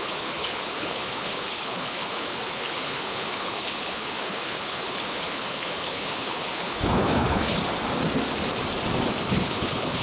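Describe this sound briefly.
Steady rain falling and splashing.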